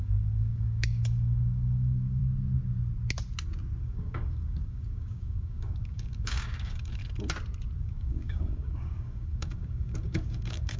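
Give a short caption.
Wiring being handled inside an AC condensing unit's control panel: scattered small metallic clicks and rattles as wire ends and spade connectors are worked onto the new contactor's terminals, with occasional brief rustles. A steady low rumble runs underneath.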